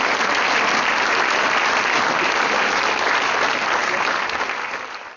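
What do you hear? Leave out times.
Theatre audience applauding steadily.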